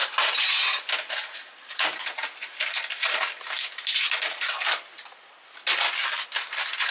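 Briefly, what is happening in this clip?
Plastic packaging of a furniture hardware pack crinkling and crackling as it is handled and opened, with light clicks of small metal bolts, on and off with a couple of brief pauses.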